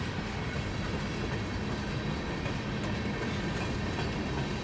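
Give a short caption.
Freight cars of a CSX mixed freight train rolling past close by, the wheels rumbling on the rails with scattered clanks and clicks.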